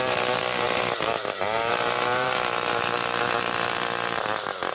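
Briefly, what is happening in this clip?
Stihl 070 two-stroke chainsaw running at full throttle as it rips lengthwise along a large log.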